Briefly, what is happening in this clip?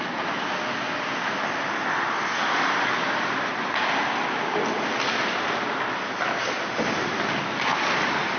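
Ice hockey skates gliding and scraping on rink ice in a steady hiss, with a few sharp clacks of sticks and puck scattered through it.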